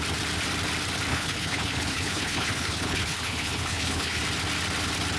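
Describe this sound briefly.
Bristol Hercules fourteen-cylinder, double-row sleeve-valve radial engine running steadily with its propeller turning.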